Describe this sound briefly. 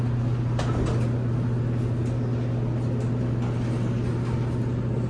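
Steady low electrical hum of an elevator running, with a few faint clicks.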